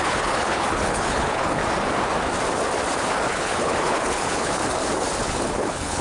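Wind blowing on the camera's microphone: a steady rushing noise with no distinct events.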